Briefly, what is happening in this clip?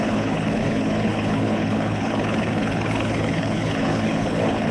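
Helicopter running on the ground with its main rotor turning: a loud, steady rotor and turbine sound with a constant low hum.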